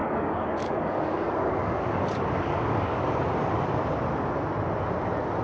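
Military jet engine noise: a steady rushing sound that grows slightly louder, with three faint high ticks along the way.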